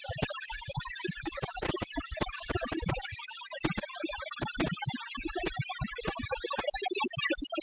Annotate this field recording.
India, Mumbai, Mahalaxmi Dhobi Ghat, Spin dryer, outdoor laundry